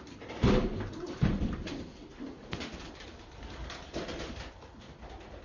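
Many pigeons cooing together in a loft, with two sudden loud thumps a little under a second apart, about half a second in.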